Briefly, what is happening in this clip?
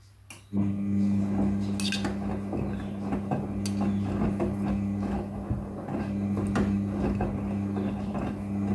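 Front-loading washing machine starting its wash tumble.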